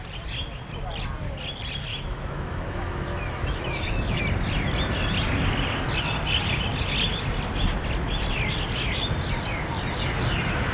A flock of birds gathered at the corner birdsong, Sony ECM-MS907, Sony Hi-MD MZ-RH1
25 February 2012, 18:10